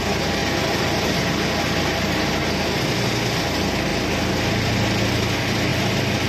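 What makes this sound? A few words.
boat engine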